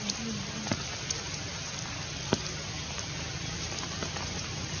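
Heavy rain falling steadily on forest leaves, with scattered louder drops hitting near the microphone.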